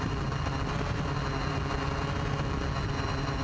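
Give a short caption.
Multirotor drone's electric motors and propellers buzzing steadily in flight: a low hum with many overtones that waver slightly in pitch, heard close up from the drone's own camera.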